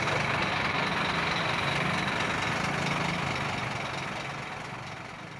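Scania P310 fire truck's five-cylinder diesel engine idling steadily. It fades out near the end.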